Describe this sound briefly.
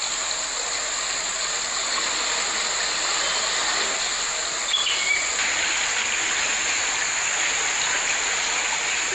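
Steady high-pitched drone of insects over a soft outdoor hiss.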